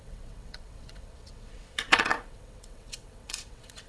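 Small light clicks and clinks of tiny screws and a screwdriver being handled over an opened laptop case, with one louder metallic clatter about two seconds in, over a low steady hum.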